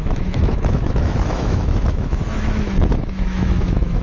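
Heavy wind buffeting on the microphone in an open-top 2000 Toyota MR2 Spyder, with the car's mid-mounted 1.8-litre four-cylinder engine running under load on an autocross course. A steady engine note comes through more clearly about two and a half seconds in.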